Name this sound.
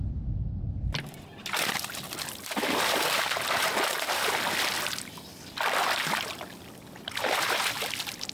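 fish splashing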